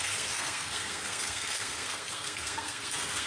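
Low background noise with a short fowl call near the end.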